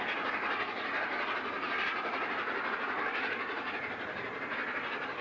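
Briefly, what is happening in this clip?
Steam locomotive working hard with a train, heard from a distance as a steady rushing of exhaust and running noise with some hiss.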